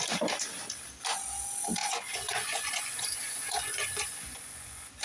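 Denon UDCM-M10E CD changer mechanism making soft, irregular clicks and ticks while it changes discs, rotating its drum to move the CD player to disc 1. There is one sharper click about a second in.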